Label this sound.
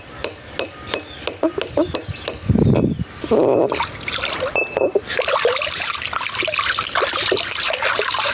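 stone grinder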